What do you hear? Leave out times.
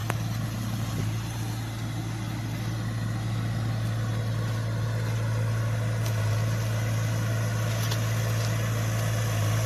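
Diesel engine of a Case backhoe loader with a mounted grader blade, running steadily while working a gravel road.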